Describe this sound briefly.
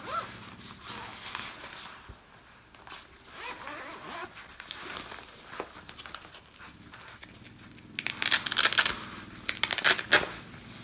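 Fabric handling: a padded laptop sleeve and a nonwoven tote bag rustling and crinkling.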